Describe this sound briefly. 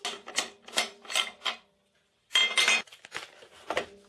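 Aluminium mitre gauge bar sliding back and forth in the mitre slot of an Axminster TS200 table saw: repeated scraping strokes with sharp knocks.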